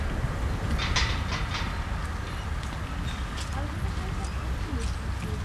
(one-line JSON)
{"title": "Gränertstraße, Kirchmöser, Brandenburg an der Havel - lake side evening ambience", "date": "2022-08-31 20:30:00", "description": "Kirchmöser Dorf, evening ambience at the lake, nothing much happens, wind in riggings, voices from nearby restaurant, cyclists, pedestrians, kids\n(Sony PCM D50, Primo EM172)", "latitude": "52.37", "longitude": "12.43", "altitude": "34", "timezone": "Europe/Berlin"}